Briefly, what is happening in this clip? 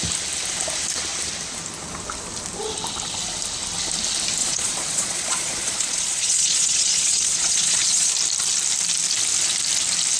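Tempura-battered chicken wings frying in hot oil in a wok.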